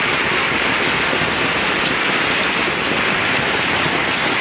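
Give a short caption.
Hail mixed with heavy rain pelting a street and parked cars: a loud, steady rush of countless small impacts.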